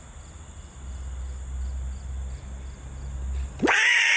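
Crickets chirping, a steady high trill with regular pulses about twice a second. Near the end a sudden loud, shrill, pitched cry cuts in for under a second and stops abruptly.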